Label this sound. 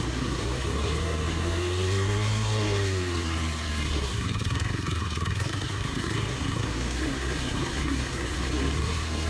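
dirt bike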